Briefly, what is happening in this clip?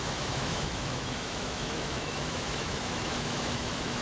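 Steady rushing of a fast, shallow river running over rocks: an even, unbroken wash of water noise.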